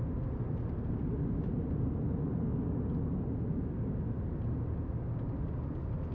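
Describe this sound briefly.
Airliner passenger-cabin noise: a steady low rumble of engines and air flow heard from inside the cabin, easing very slightly in loudness, with a few faint clicks.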